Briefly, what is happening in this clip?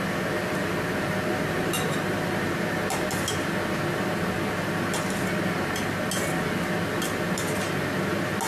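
Metal utensil clinking and tapping against a stainless steel bowl as dressed salad is lifted out and plated.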